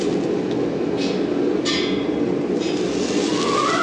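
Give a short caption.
A hot horseshoe hisses faintly as it is held against the horse's hoof during a hot fitting, over a steady low hum.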